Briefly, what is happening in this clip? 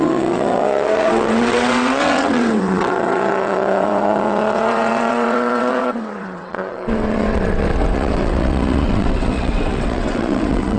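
Competition car engines accelerating hard up a hill-climb course, the pitch climbing through each gear and dropping back at each shift.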